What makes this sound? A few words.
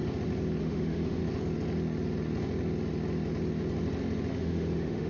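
brush cutter engine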